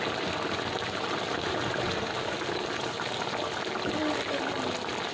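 Thick chicken curry sauce bubbling and sputtering in a non-stick pan, with a wooden spatula stirring it. The sauce's water has nearly cooked off, so it is at the reducing stage.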